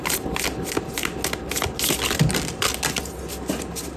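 A tarot deck (The Unfolding Path Tarot) being shuffled by hand: a quick, irregular run of soft card clicks and slaps that thins out near the end.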